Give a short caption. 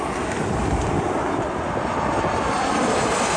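Boeing 737 MAX 8's CFM LEAP-1B jet engines passing low overhead on landing approach.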